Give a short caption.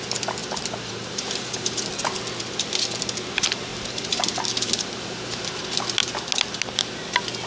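Guinea pigs' claws pattering and clicking on a hardwood floor as they run about.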